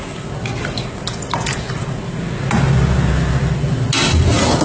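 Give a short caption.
Metal ladle clinking and scraping against the side of a stainless steel soup pot while stirring and ladling soup. The knocks come irregularly.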